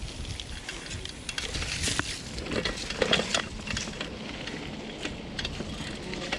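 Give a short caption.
Vintage bicycle ridden along a trail, rattling and clicking over a steady low rumble.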